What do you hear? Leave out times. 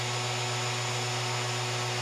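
Ridgid router on a Maslow CNC sled running steadily while the machine works through a test pattern.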